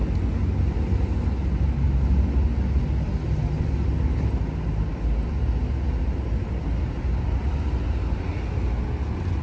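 Truck engine idling nearby: a steady low rumble.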